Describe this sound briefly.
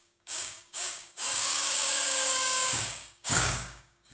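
Cordless drill driving a screw into a wooden frame, run in a series of short trigger bursts.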